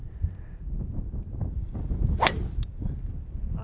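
A driver striking a golf ball off the tee: one sharp crack about two and a half seconds in, over a steady low rumble of wind on the microphone.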